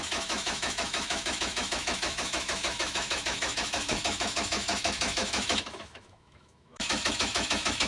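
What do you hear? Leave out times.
Sailboat's inboard marine diesel engine running with a rapid, even beat on its just-refitted and bled injection pump.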